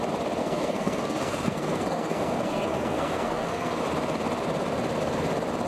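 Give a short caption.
Sikorsky SH-60K Seahawk helicopter's twin turboshaft engines starting up: a steady turbine rush and whine while the main rotor begins to turn and gathers speed. A few brief low thumps stand out now and then.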